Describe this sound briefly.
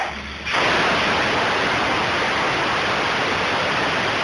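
Air-driven cartridge spray gun spraying hybrid polyurea truck bed liner.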